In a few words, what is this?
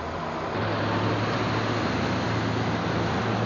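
vehicle engine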